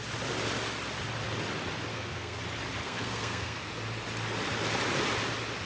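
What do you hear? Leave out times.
Small waves washing onto a sandy beach.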